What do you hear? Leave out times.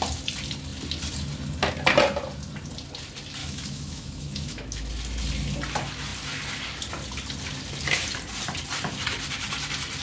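Kitchen tap running into the sink while plastic bowls and a colander are rinsed by hand under the stream, pre-rinsing loose dirt off before the dishwasher. There are a few sharp knocks as the plastic ware is handled.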